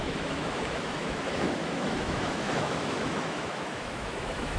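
Steady rush of sea water churning in the wake of a Hallberg-Rassy 54 sailing yacht running fast downwind under sail, with wind over the microphone.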